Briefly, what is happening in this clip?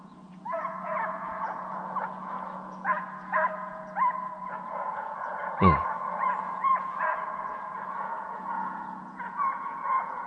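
A pack of deer hounds baying in chorus, overlapping long bawling howls that swell and fade in waves as the dogs run a deer's track.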